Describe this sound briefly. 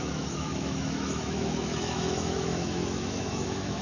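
Steady low rumble of a running motor vehicle engine or road traffic, its pitch wavering slightly.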